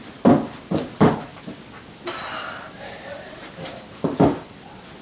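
Hands and feet of a child doing cartwheels thudding on a carpeted floor: three thumps in the first second and a half, then two more close together near the end.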